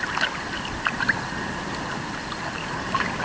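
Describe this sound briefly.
Shallow water lapping in small ripples right at the surface, with many scattered little plinks and trickles over a steady soft hiss.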